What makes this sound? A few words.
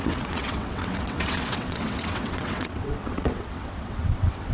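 plastic bag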